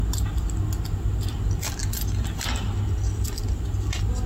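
A few scattered faint clicks of a resin watch strap and its buckle being handled and fastened, over a faint low hum.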